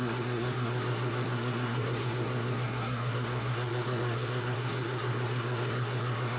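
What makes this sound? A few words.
film projector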